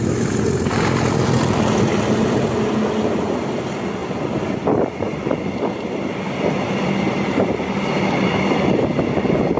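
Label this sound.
diesel locomotive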